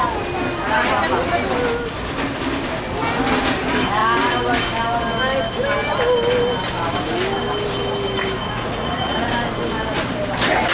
Soundscapes > Urban
Tondo, Manila Philippines
Tondo is home to bustling market shops known for their affordable prices and lively street trade, a soundscape shaped by movement, chatter, and everyday enterprise. Specific sounds you can hear: mass markets, people chatter, bargaining voices, vehicle sounds, and more.
Divisoria, Field-Recording, Mass-market, Vehicles, Market, Tondo, People, Street, Urban, Jeepneys, Manila